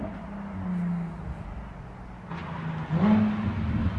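Nissan 370Z Nismo's VQ V6 running with the muffler deleted, a deep exhaust note. About three seconds in it revs up and the pitch rises as the car accelerates toward the listener.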